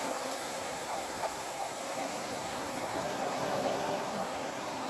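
Small waves breaking and washing up a sandy beach: a steady, even rushing.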